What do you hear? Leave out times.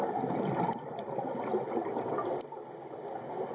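Underwater recording of a scuba diver's regulator exhaust.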